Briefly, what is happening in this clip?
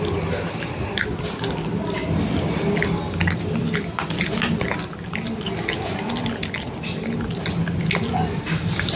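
Shih Tzu puppy gnawing a chew stick: faint, irregular clicks and crunches of teeth working the stick.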